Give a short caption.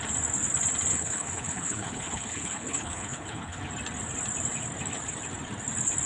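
Hino heavy vehicle's diesel engine running steadily under way, mixed with road noise, heard from inside the cab, with a steady high hiss over it.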